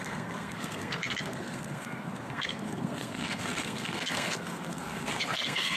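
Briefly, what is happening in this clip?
Canada geese honking among a mixed flock of waterbirds calling, in several bursts.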